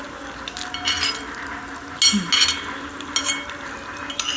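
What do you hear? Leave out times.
A metal spoon scraping and clinking against a plate as the last noodles are scooped up: a string of short sharp clinks.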